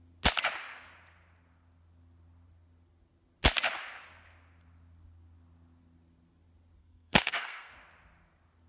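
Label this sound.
gunshot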